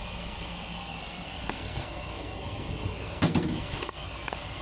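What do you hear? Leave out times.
LIRR M9 railcar toilet flushing.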